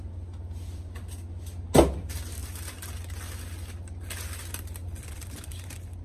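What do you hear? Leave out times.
Brown kraft paper crinkling and rustling as a paper-wrapped plant is handled and unwrapped.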